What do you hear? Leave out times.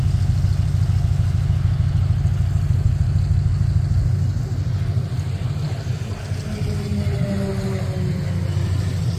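Steady low engine rumble.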